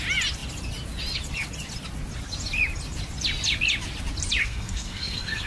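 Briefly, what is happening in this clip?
Many short, high chirping calls, scattered and overlapping, over a steady low rumble.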